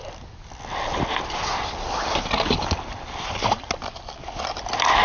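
Rustling and scraping of gear and the camera being handled on the ice beside a fishing hole, with a few knocks and one sudden loud sharp sound about five seconds in.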